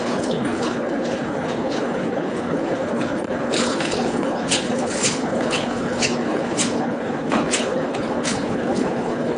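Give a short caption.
Close-up wet eating sounds: cooked lobster shell being pulled apart by hand and the meat chewed, with scattered irregular clicks and squishes over a steady low hum.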